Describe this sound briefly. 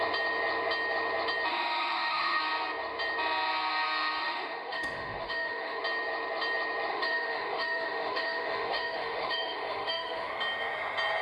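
Sound-equipped HO scale EMD F7 model locomotive's small onboard speaker playing a diesel engine sound.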